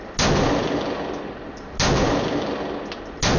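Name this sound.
pistol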